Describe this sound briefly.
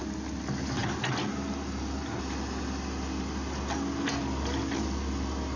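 Komatsu PC130F excavator's diesel engine running steadily under load as its bucket tears a tree stump out of the ground.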